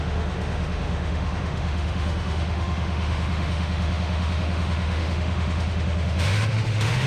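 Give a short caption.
Tractor engine running steadily.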